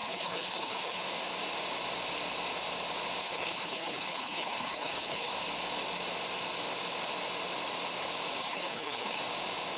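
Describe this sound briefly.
Giddings & Lewis horizontal boring mill machining a steel wood-chipper disc, with coolant spraying on the cut: a steady, loud hiss over an even low hum, unchanging throughout.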